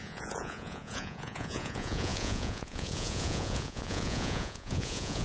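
A thin plastic disposable glove crinkling as it is handled. About two seconds in this gives way to a denser gritty crackling: a gloved fingertip rubbing a granular scrub over the lips to exfoliate dead skin.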